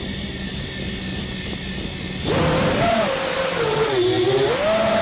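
FPV quadcopter's electric motors heard from its onboard camera. At first there is a quieter high whine; about two and a half seconds in, the throttle comes up and the motors turn to a loud buzz whose pitch wavers up and down with the throttle as the quad lifts off.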